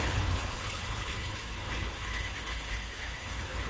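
A steady low background rumble with a faint even hiss above it.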